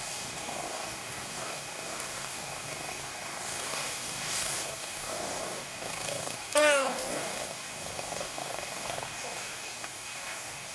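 Snowshoe cat purring steadily while being stroked, with one short meow falling in pitch about six and a half seconds in.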